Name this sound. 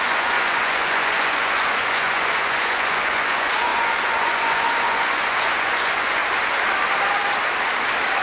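applause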